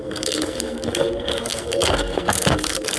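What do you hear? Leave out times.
Hands handling a smartphone's retail packaging: the phone is lifted out of its cardboard box and the paper insert is moved, giving a run of small clicks, taps and crinkles. A steady low tone runs underneath.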